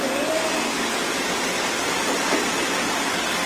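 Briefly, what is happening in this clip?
Several robot vacuum cleaners running together on a tile floor, a steady whir of their suction motors and brushes.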